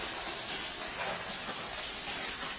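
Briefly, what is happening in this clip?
Steady, loud hiss of a VaporChief 125 steam cleaner's wand spraying a jet of steam mixed with injected no-rinse chemical.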